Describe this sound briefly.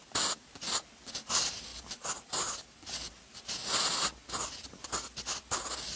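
Staedtler Mars Lumograph Jumbo 8B soft graphite pencil writing on notebook paper: a faint, continuous run of short, quick scratching strokes, irregular in rhythm.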